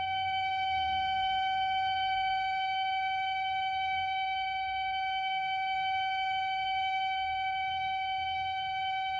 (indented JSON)
{
  "title": "berlin, sanderstraße: defekte gegensprechanlage - the city, the country & me: broken intercom system",
  "date": "2010-10-30 05:56:00",
  "description": "the city, the country & me: october 30, 2010",
  "latitude": "52.49",
  "longitude": "13.43",
  "altitude": "47",
  "timezone": "Europe/Berlin"
}